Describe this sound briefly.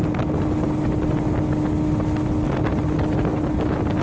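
A bass boat's outboard motor running steadily under way, a drone that holds one pitch, with wind buffeting the microphone.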